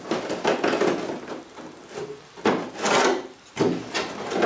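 Wooden part rubbing and knocking against the fiberglass nose of a model jet fuselage as it is worked into place by hand, in a few irregular bursts, the loudest about three seconds in.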